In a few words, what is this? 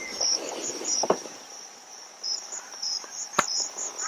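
insect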